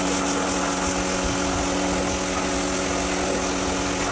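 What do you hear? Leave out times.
Pressure washer running: a steady motor hum under the hiss of the water jet hitting a car's floor carpet.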